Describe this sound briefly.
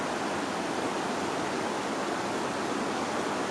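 A steady rushing noise that stays even throughout.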